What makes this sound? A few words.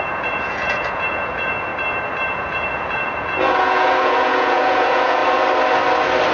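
train horn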